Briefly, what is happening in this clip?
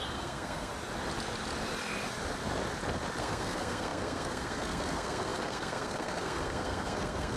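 Steady riding noise from a Honda Click 150i scooter moving through traffic.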